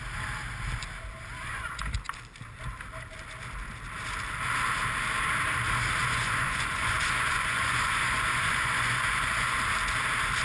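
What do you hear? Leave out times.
Snowboard sliding and carving over snow: a steady scraping hiss with a low rumble underneath.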